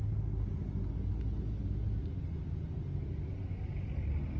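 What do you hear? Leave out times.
Car engines idling, a steady low drone, with people talking in the background.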